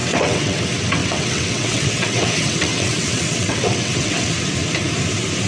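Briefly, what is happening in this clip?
Stir-frying in a pan: steady sizzling, with a spatula scraping and knocking against the pan.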